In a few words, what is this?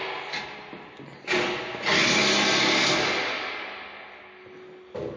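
impact wrench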